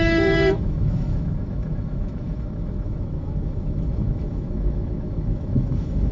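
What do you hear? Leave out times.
A vehicle's engine idles with a low steady hum.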